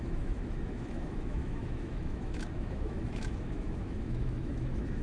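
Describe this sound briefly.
Steady street-traffic rumble.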